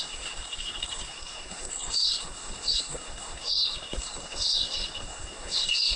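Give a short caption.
Small birds chirping and twittering without a break.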